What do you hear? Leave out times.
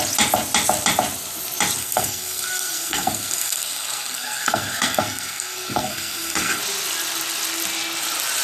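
Minced beef and onions sizzling in oil in a stainless steel frying pan while being stirred with a spatula.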